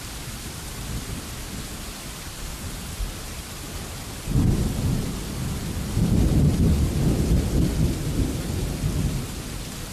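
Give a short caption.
Steady rain falling, with rolling thunder over it.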